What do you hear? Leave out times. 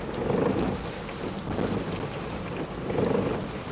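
Road and engine noise inside a moving car's cabin.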